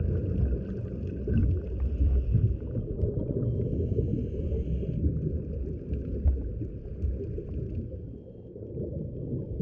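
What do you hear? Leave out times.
Underwater sound heard through a dive camera's housing.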